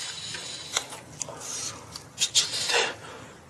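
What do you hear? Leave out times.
Close-miked eating sounds: crunchy fried chicken being bitten and chewed.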